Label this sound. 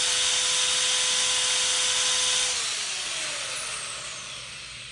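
electric motor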